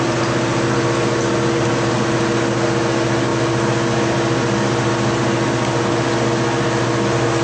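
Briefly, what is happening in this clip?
A steady machine hum with several constant tones under an even rushing noise, unchanging throughout.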